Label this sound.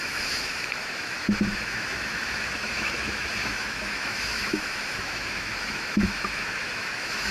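river rapids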